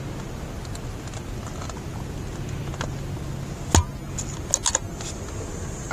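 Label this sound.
clicks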